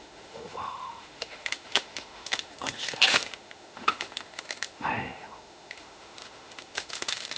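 Foil Pokémon TCG booster pack crinkling and crackling in the hands as it is torn open, the sharpest crackles about three seconds in.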